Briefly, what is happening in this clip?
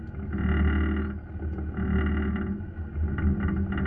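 Charter fishing boat's engine running steadily with a deep drone, heard muffled.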